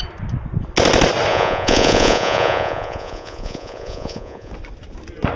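A shot-timer beep, then a semi-automatic carbine fired in two quick strings of rapid shots about a second apart, echoing, and one more shot near the end: the start of a timed practical-shooting stage.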